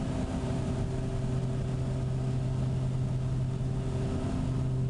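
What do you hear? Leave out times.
Cockpit noise of a Beechcraft King Air B100's twin Garrett TPE331 turboprop engines and propellers in cruise-to-approach flight: a loud, steady drone with a strong low hum and several higher tones above it, the upper tones slowly swelling and fading.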